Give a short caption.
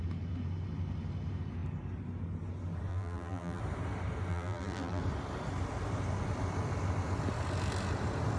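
A few knocks and clicks.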